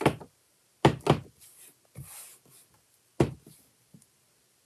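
Rubber stamp on a clear acrylic block knocking down onto an ink pad and card stock: several short thunks near the start, two more about a second in and a single one about three and a half seconds in, with a soft rustle of paper between them.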